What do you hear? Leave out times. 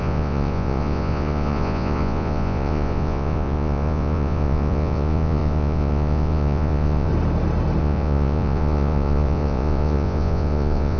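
Sonalika Tiger tractor's diesel engine idling steadily.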